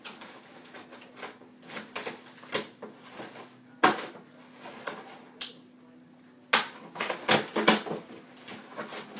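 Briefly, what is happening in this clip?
Cardboard shipping box being cut and torn open: irregular bursts of packing tape ripping and cardboard flaps scraping and rustling, with pauses between them.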